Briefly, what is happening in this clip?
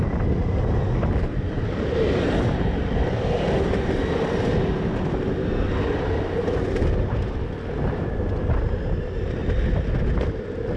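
Electric skateboard riding fast over pavement: steady rumble of the wheels and wind buffeting the microphone, with a thin motor whine above it and an occasional click from bumps in the surface.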